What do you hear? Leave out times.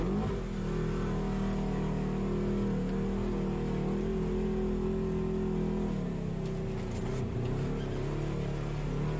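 Polaris RZR side-by-side's twin-cylinder engine, heard from inside the cab, revving up and down as it crawls up a rough, rutted hill.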